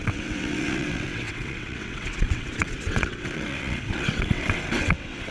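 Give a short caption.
Kawasaki motocross bike's engine heard from on board, revving up and falling back again and again as the rider works the throttle and gears around the dirt track, with wind rushing over the microphone.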